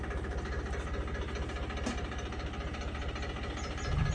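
Diesel engines of a tractor and a JCB backhoe running at low revs as they haul a sugarcane-laden trolley. About four seconds in the engine note gets louder and fuller as more throttle is given.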